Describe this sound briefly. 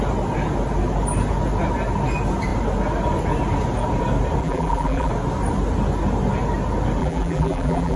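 Siemens C651 metro train running at speed, heard from inside the carriage: a steady rumble of wheels on track with a faint steady high tone.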